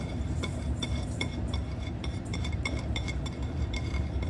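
Light, irregular clinks, a few a second, each with a short ring, as grated citrus zest is tapped and scraped off a ceramic plate into a stainless steel mixing bowl.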